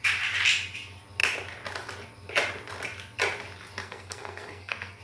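Large plastic building blocks being pressed and snapped onto a model by hand: a series of sharp plastic clicks and clacks, about one a second.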